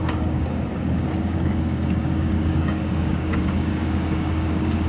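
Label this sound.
track loader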